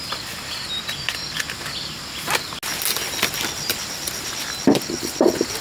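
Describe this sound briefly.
Insects chirping steadily in a high, pulsing trill, with scattered clicks and rustles and a few dull thuds.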